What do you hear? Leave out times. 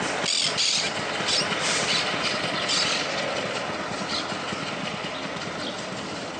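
EMD G22CU diesel-electric locomotive's naturally aspirated 12-645E engine running as the locomotive rolls away, the sound slowly fading.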